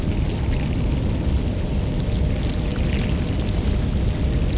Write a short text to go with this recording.
Feet in the water, sound of the reed and the wetlands of the Schelde river.